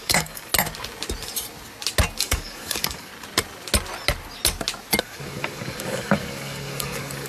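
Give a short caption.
Knife cutting and peeling a pumpkin on a wooden board.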